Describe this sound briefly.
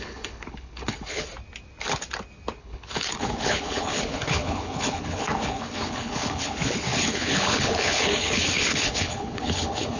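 Crinkling and rustling of a thin plastic bag holding a respirator, together with rubber household gloves being handled and pulled on, with scattered small clicks.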